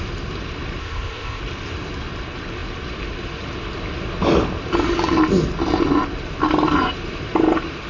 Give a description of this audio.
San Benitos Oeste Island ... Isla San Benito ... elephant seals mothers and pups loafing on a rocky outcrop ... breaks and handling noises ... Telinga ProDAT 5 to Sony Minidisk ... sunny warm clear morning ... peregrine calls at end ...